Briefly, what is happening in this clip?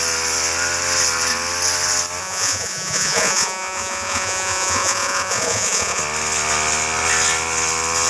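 Backpack brush cutter's two-stroke engine running at high revs.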